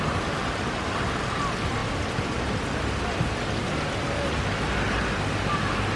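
Steady rain falling and splashing on wet pavement, puddles and grass.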